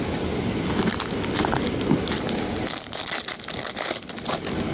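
Foil wrapper of a 2010 Platinum baseball card pack being torn open and crinkled by hand. The crackling is irregular and gets loudest and most dense from about three to four and a half seconds in.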